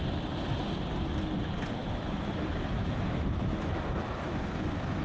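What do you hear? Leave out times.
Airbus A330 airliner jet engines.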